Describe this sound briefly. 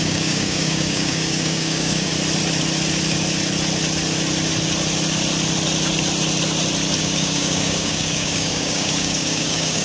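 Steady low mechanical hum, several held tones together, with a constant hiss above it that does not change.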